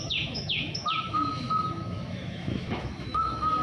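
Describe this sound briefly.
Birdsong.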